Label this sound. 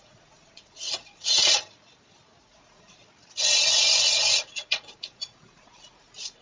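cordless drill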